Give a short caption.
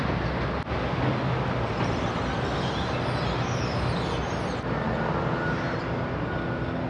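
Electric train running, heard as a steady rumble with low motor tones that shift in pitch and a thin high whine.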